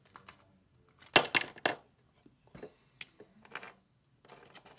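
Hard plastic toy dinosaurs clacking and knocking together as they are handled and set down. There is a quick cluster of knocks about one and a half seconds in, the loudest, then a few single clicks.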